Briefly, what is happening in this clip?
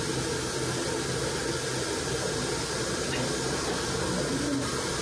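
Hand-held hair dryer blowing steadily, a constant rushing hiss with a faint motor hum.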